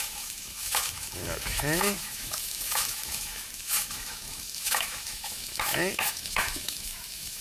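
Knife blades tapping and clicking on wooden cutting boards at irregular intervals as green onions are sliced, with a faint frying sizzle from sausage browning in a wok underneath. A short hum from a voice about one and a half seconds in.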